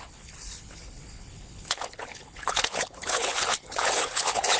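A few light knocks of plastic toys handled in a basket, then from about one and a half seconds in, water sloshing and splashing irregularly as a hand scrubs a toy car in a basin of water.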